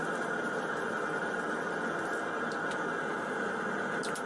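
Paint sprayer hissing steadily as a coat of paint goes onto a model part.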